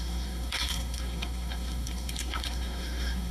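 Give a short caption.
Cooked shellfish shell being cracked and pulled apart by hand, giving a few sharp snaps and crackles.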